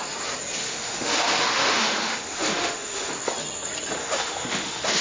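Sheet of plastic vinyl flooring being unrolled and shifted by hand across a tiled floor: rustling and crackling that swells about a second in, with scattered sharp clicks and one louder crack near the end.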